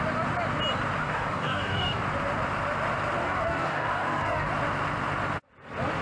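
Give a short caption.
Roadside traffic with motorcycle and truck engines running under the murmur of many people talking.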